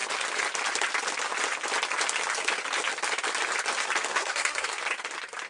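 Crowd applause, many hands clapping in a dense steady patter that cuts off abruptly at the end.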